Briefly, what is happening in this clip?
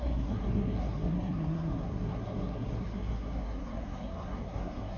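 Street traffic: vehicle engines running and passing.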